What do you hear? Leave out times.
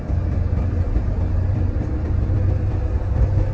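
Hino AK8 bus on the move: a steady, heavy low rumble of diesel engine and road noise, as heard riding aboard.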